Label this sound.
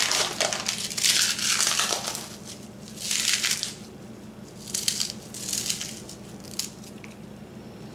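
pork rinds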